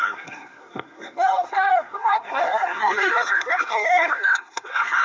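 Several high-pitched voices shouting and calling out across an outdoor youth football pitch, with a few sharp knocks in between.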